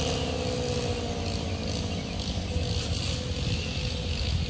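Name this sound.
tornado siren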